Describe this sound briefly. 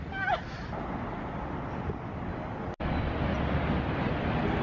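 A steady wash of background noise with a brief voice.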